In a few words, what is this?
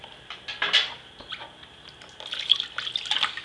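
water splashing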